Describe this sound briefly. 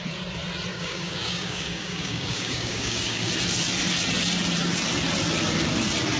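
Twin-turboprop airliner flying low overhead on final approach.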